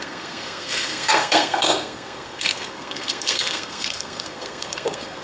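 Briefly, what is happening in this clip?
Hands working with kitchen things on a counter.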